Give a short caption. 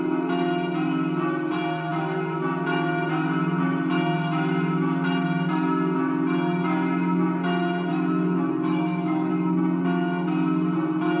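Church bells swung in full peal in a Friulian 'doppio' ringing.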